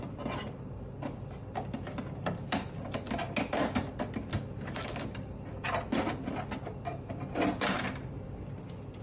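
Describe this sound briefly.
Irregular plastic clicks, knocks and clatter as the lids and front cartridge access door of an HP DeskJet Plus 4132 printer are opened and handled.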